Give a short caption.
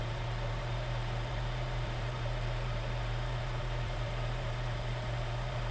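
Metal lathe running steadily with a low motor hum as it turns a stack of thin metal spacers.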